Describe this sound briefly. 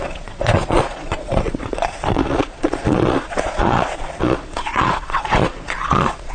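Crunching and chewing mouthfuls of purple-coloured crushed ice, a rapid, uneven run of sharp icy crunches.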